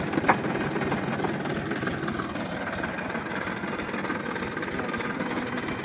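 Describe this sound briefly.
Massey Ferguson 1035 DI tractor's three-cylinder diesel engine idling steadily.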